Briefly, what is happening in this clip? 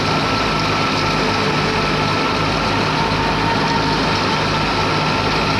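New Holland Fiat 480 tractor's three-cylinder diesel running steadily at about 1700 rpm, driving a thresher off the PTO: a loud, even drone with a constant whine over it.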